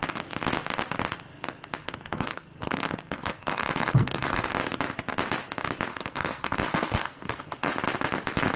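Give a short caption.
Standard Fireworks 'Magic Whip' spark firework burning with a dense, continuous crackle of sharp pops as it sprays sparks.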